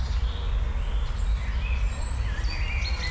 Park Górnik, Oświęcimska, Siemianowice Śląskie - church bells, park ambience
churchbells heard in Park Górnik, park ambience, distant rush hur traffic drone
(Sony PCM D50, DPA4060)